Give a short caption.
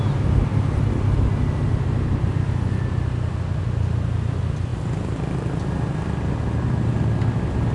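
Motorcycle engine running at a steady low drone while riding, with wind rushing over the microphone.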